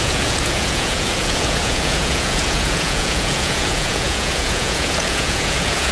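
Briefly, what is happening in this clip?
Steady rain, an even hiss with faint scattered drop ticks.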